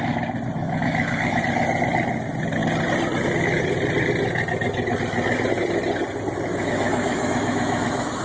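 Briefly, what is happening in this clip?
Supra Sunsport ski boat's carbureted V8 inboard engine idling steadily and smoothly, purring on its first start of the season.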